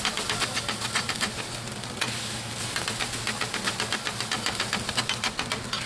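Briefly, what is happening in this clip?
Steel spatulas chopping and scraping fried rice on a hot flat-top griddle, clacking rapidly against the metal in bursts over a steady sizzle.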